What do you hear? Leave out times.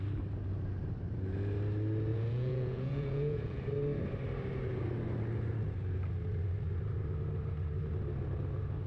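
Arctic Cat snowmobile engine running under way along a packed snow trail.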